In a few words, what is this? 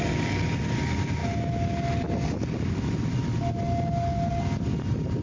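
crossing alarm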